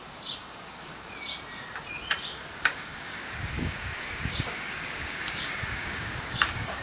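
Wrench and socket working the clutch spring bolts of a Honda XL250 engine, with a few sharp metal clicks, the loudest about three seconds and six and a half seconds in, and low handling rumble in the second half. A bird gives a short chirp about once a second.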